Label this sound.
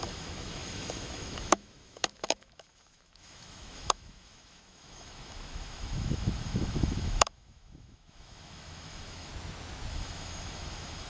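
wind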